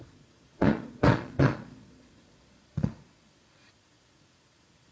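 Hard knocks of metal engine parts being set down and handled on a workbench: three in quick succession about a second in and a fainter one near three seconds, each with a short ring.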